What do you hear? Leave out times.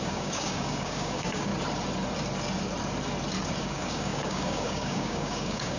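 Wooden spoon stirring tomato paste into a pot of simmering shrimp stew, with scattered light knocks against the aluminium pot over a steady low hiss.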